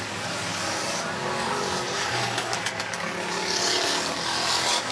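Several V-8 stock cars racing on a short oval track, their engines running loud and overlapping into a continuous din.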